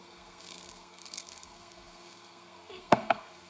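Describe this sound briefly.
Pieces of salted fish and toasted rice powder being shaken and tossed in a plastic tub, a fast rattling patter, while the fish is coated with rice powder for fermenting.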